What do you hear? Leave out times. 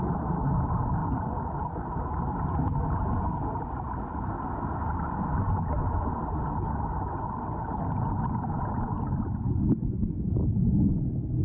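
Muffled underwater rumble and hiss picked up by a submerged camera.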